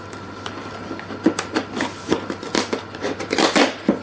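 Cardboard advent calendar door being pushed in and torn open by hand: a run of sharp crackles and clicks that grows denser and louder past the middle, loudest about three and a half seconds in.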